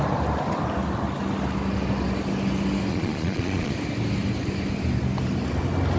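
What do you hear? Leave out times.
Street traffic: car engines running, a low steady hum under a noisy outdoor wash.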